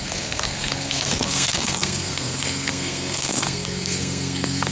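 Rustling and crackling of grass and dry leaves as someone moves and stands among them, with scattered light clicks and the loudest crackly bursts about one and a half and three and a half seconds in.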